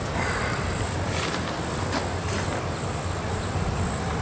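Steady high-pitched chirring of insects, crickets or similar, with a few faint clicks and rustles from handling a retrieved arrow and stepping on dry ground.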